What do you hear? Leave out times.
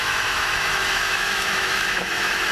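Crate sprint car's Chevrolet 602 crate V8 running at a moderate, steady pace, its pitch gently rising and falling with the throttle rather than revving hard. Heard loud and close from a camera in the car's cockpit.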